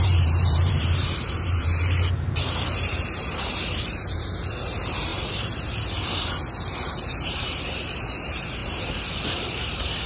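Aerosol spray-paint can spraying black paint onto a plastic car grille in one long hiss, broken once briefly about two seconds in as the nozzle is let off.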